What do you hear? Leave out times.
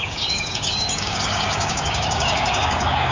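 Hen turkey yelps made on a pot-style friction call with a striker.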